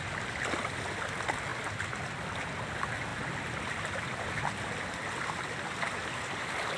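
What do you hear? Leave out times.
Seawater from a sea surge rushing and swirling along a flooded lane.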